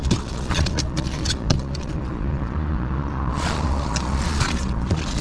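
A freshly caught bream flapping and slapping on a plastic kayak deck: a string of irregular taps and knocks, busiest around the middle, over a steady low rumble.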